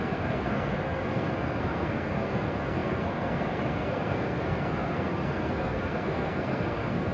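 Steady mechanical hum and whir from a W7 series shinkansen standing stopped at the platform, together with the station's own ventilation, with a faint high tone running through it.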